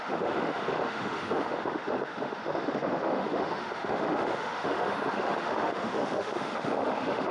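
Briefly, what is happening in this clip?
Steady drone of a heavy lorry's diesel engine as the truck drives slowly off a car ferry onto the quay.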